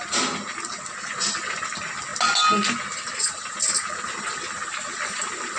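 Cooking oil poured into a steel pot on a gas stove burner, heard as a faint steady hiss with a few light metal clinks against the pot, the loudest about two and a half seconds in.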